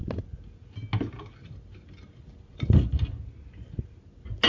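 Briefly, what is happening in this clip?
Dishes and kitchen things being handled: scattered clinks and knocks, a few at a time, with short quiet gaps between them.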